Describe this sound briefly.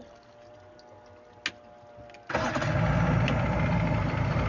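Johnson V4 two-stroke outboard motor running steadily.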